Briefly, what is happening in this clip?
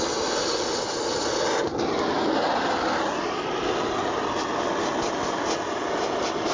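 Air cutoff tool with a diamond cutoff wheel running and cutting through a rusted trailing-arm bushing in two bursts, its pitch sagging and recovering under load.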